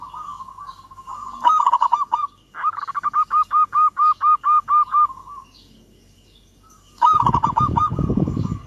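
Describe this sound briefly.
Zebra dove (perkutut) cooing in repeated bouts.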